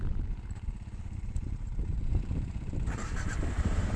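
Motorcycle running under heavy wind buffeting on a helmet camera's microphone, a loud, steady rumble; about three seconds in, a brighter rushing hiss joins it.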